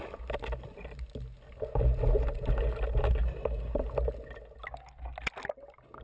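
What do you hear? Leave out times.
Muffled underwater noise heard through an action camera's waterproof housing: water rushing past, with many irregular knocks and clicks as the speargun and diver move.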